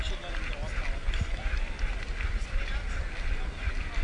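A camera strapped to a golden retriever's back is jostled by the dog's walking steps, giving uneven low thumps and handling noise. Indistinct voices of people walking nearby sound over it.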